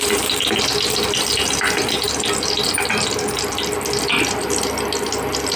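Leftover hot oil sizzling and crackling in a frying pan, with a few sharp clicks, the loudest about four seconds in.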